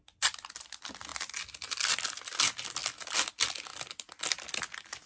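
Foil trading-card pack wrapper being torn open and crinkled by hand, a dense run of crackling and rustling that starts about half a second in.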